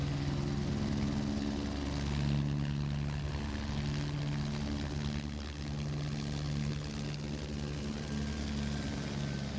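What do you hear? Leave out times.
Eurocopter AS355 F2 Ecureuil 2 TwinStar helicopter in flight: the steady beat of the main rotor under the high whine of its twin turboshaft engines.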